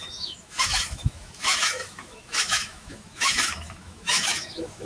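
Trampoline springs jangling and squeaking with each bounce, about one bounce a second.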